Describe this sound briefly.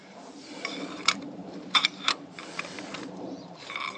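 Hand ratchet clicking in short runs while a bolt on the engine's thermostat housing is turned, with small metal knocks.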